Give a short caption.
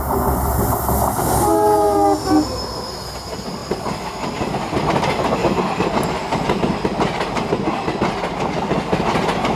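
Express train passing at speed.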